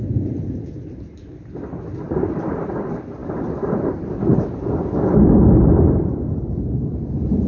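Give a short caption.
Rolling thunder rumbling in long waves.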